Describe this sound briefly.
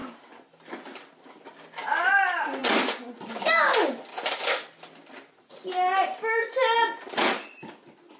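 Young children's high-pitched voices, chattering and calling out in a small room.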